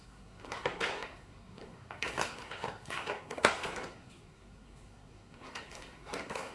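Plastic snack bag of banana chips crinkling as it is handled and cut open with scissors: a run of sharp crackles and snips, the loudest about three and a half seconds in, then more crinkling as a hand reaches into the bag.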